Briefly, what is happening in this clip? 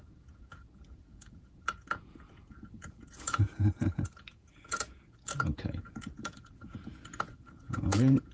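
Irregular small metallic clicks and scrapes of a home-made tension tool and wire pick being fitted into the keyhole of an old lever sash lock.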